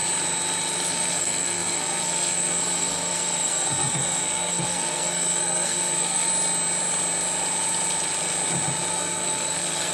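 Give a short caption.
Paper shredder motor running steadily with its cutters turning while hot water is poured through them, washing out sticky goo. Now and then there is a faint knock.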